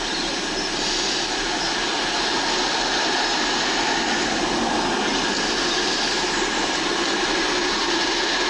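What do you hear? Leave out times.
Steady hiss of road traffic passing, swelling gently now and then.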